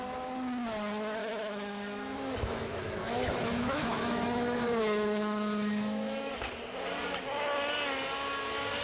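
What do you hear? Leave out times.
Flat-out World Rally Cars (a Toyota Yaris WRC and a Hyundai i20 Coupe WRC) passing one after another on a gravel stage. Their turbocharged engines rev hard, rising and falling over and over with gear changes and lifts, while gravel sprays from the tyres.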